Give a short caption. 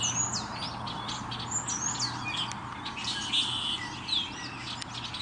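A flock of small birds chirping and singing together, a busy run of short chirps and gliding whistles that comes in clusters, over a faint steady low hum.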